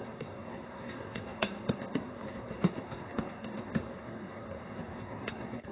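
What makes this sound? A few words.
slime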